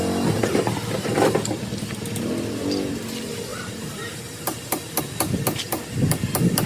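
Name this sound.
motorcycle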